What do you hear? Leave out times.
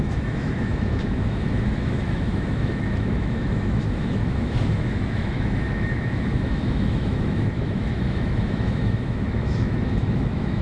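Tokaido Shinkansen bullet train running at high speed, heard from inside the passenger cabin: a steady, loud rumble with a thin high whine above it.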